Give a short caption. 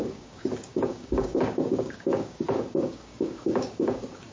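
Handwriting: faint, irregular short strokes of a pen writing.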